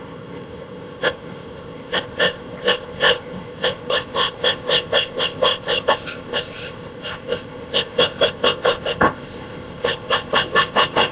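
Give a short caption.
Pencil on paper.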